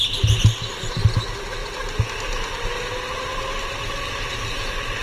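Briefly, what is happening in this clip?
Electric go-kart motor whining, its pitch rising and falling over and over with speed, and tyres squealing in the corners several times. Short low thumps come through throughout.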